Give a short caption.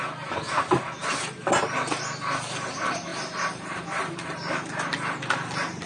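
Hand-handling noises of tools and sandpaper on a wooden beam: scattered light clicks, taps and rustles.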